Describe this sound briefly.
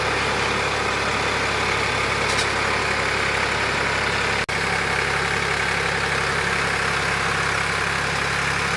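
Sonalika DI 47 RX tractor's diesel engine running steadily while it drives a rotavator through flooded paddy mud.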